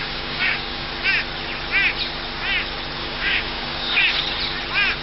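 An animal calling over and over: a short, arching call with several stacked pitches, repeated seven times at about one every three-quarters of a second, faint over a steady background hiss.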